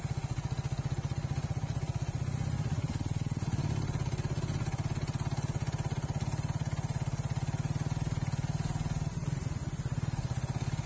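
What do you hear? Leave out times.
Suzuki Raider R150 Fi motorcycle's single-cylinder engine running steadily under way, close to the microphone.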